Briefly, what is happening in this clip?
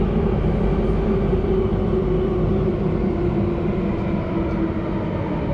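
SMRT Circle Line C830C metro train running through a tunnel, heard from inside the car: a steady rumble of wheels on rail under a motor whine.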